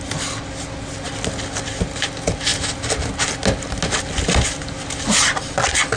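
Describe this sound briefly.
Shih Tzu chewing and scraping at a cardboard box: irregular scratches, rips and crackles of cardboard, in clusters with short pauses between.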